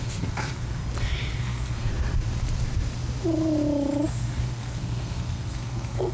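A raccoon giving one short whining call, about a second long, midway through, with a brief squeak near the end. A steady low hum and a few faint clicks lie under it.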